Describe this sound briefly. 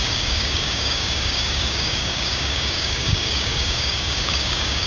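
Insects chirring in a steady high even tone.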